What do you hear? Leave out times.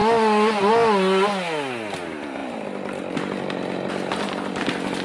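Husqvarna 550 two-stroke chainsaw running at high revs with its pitch wavering.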